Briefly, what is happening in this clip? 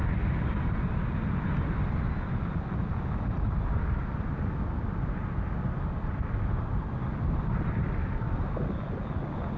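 Wind rushing over the action camera's microphone in paraglider flight.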